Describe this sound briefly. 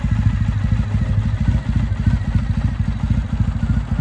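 2015 Triumph Bonneville T100's air-cooled parallel-twin engine idling steadily, a low even rumble.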